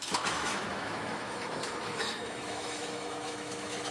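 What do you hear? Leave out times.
Automatic chain link fence weaving machine running, its weaving head clattering with dense, rapid metallic clicking.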